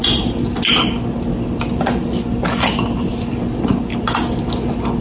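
A person chewing a mouthful of tender stewed beef, close to the microphone: quiet wet mouth sounds with a few short sharp clicks scattered through.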